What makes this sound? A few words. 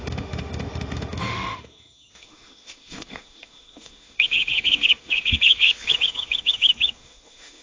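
tractor engine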